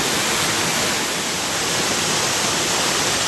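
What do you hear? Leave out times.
Mountain valley stream rushing over rocks and small cascades, a steady rush of water.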